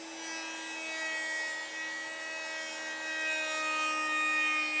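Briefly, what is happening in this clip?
Electric router running at speed with a steady high whine.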